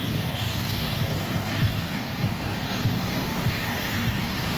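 A procession of motorcycles and scooters riding past, the engines of many two-wheelers blending into a steady low rumble. Short low thumps recur through the second half.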